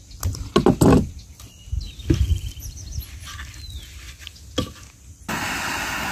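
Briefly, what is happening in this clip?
Knife and hands knocking and clicking on a wooden board while fish is cut into pieces.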